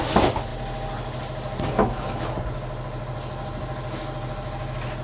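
Steady hum of a running engine, with a couple of short knocks, one just after the start and one about two seconds in.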